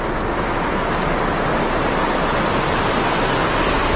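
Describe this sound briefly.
Steady rushing of a shallow, fast river flowing over a rocky bed and riffles.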